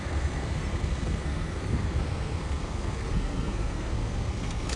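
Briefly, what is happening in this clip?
Car driving slowly, heard from inside the cabin: steady low engine and road noise.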